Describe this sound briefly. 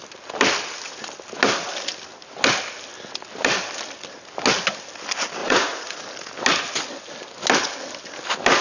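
A small parang chopping a frozen ash branch about 6 cm thick.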